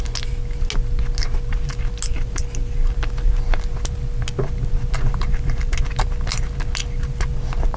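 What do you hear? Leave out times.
Close-miked chewing of crunchy food.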